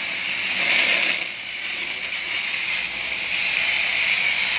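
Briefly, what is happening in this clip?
Garden hose spraying a jet of water onto pigs and the concrete pen floor: a steady hiss.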